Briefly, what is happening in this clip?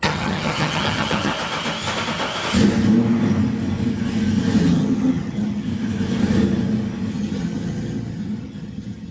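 A 1966 Chevrolet Chevelle's engine being started.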